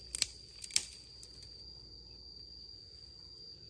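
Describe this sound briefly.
Steady high-pitched insect drone under a low outdoor rumble, with a few sharp snaps as dry twigs are broken by hand.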